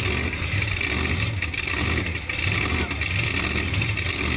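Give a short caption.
Engine of a lifted mud truck on giant tractor tires at full throttle in a truck pull, revving hard up and down as the tires spin.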